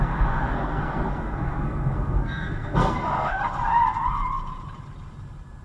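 Road and engine rumble heard from inside a car, then tyres skidding with a squeal from about two and a half seconds in, fading out about two seconds later. A sharp bang sounds about half a second into the squeal.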